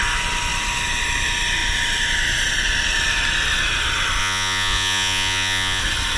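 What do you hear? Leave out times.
Underwater hiss with the whine of a passing boat's motor and propeller, its pitch sliding slowly up and down in long arcs.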